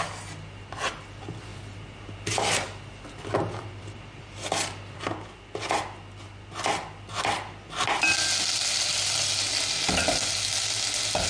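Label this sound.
chopping and frying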